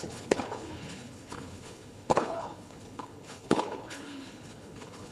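Tennis ball struck by rackets in a baseline rally: three sharp hits about a second and a half apart, and a fainter hit near the end.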